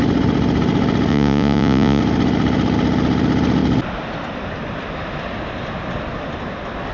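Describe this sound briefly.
Harley-Davidson Fat Bob's V-twin engine running steadily while riding.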